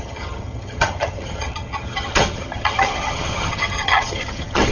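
A few sharp knocks from a digging tool striking packed earth and stones while a trench is dug, with two louder strikes about two seconds apart.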